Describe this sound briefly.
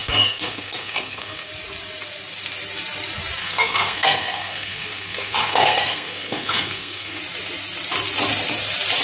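Garlic cloves sizzling as they fry in a steel kadai, stirred with a perforated steel skimmer that scrapes and clinks against the pan.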